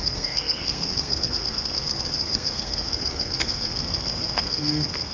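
Insects trilling steadily in the forest: a continuous high-pitched, rapidly pulsing buzz.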